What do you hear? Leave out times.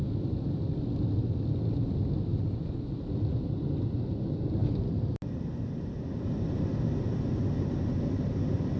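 Steady low rumble of road and wind noise inside a moving car at highway speed.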